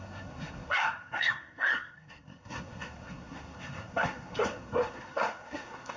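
Australian shepherd barking: three loud, sharp barks in quick succession about half a second in, then a run of quieter, shorter barks near the end.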